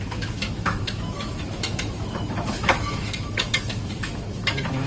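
Supermarket ambience: a steady low hum with scattered light clicks and taps, one louder click about three seconds in.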